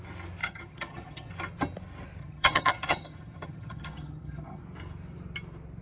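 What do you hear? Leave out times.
Heavy steel coupler guard being shifted and worked into place against a skid steer's hydraulic quick-coupler block: scattered metal clicks and clinks.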